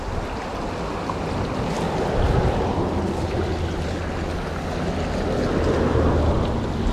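A river flowing and rushing steadily, with wind buffeting the microphone in low thumps, strongest about seven seconds in.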